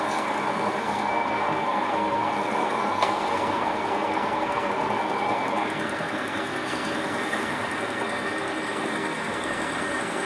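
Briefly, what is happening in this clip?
Manual metal lathe running steadily with several steady tones, a cutting tool turning a nylon bearing housing.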